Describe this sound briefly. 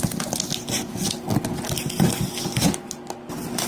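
Scissors cutting through packing tape on a cardboard shipping box, with scattered clicks, scrapes and crinkling of tape and cardboard as the box is opened, over a steady low hum.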